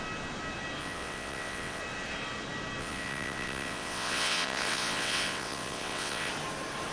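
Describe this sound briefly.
Jet engines of a twin-engine airliner at takeoff power during the takeoff roll and climb-out.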